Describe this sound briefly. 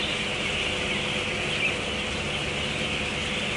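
A large flock of four-week-old broiler chickens peeping and cheeping continuously, many birds at once, over the steady hum of the poultry house's ventilation fans.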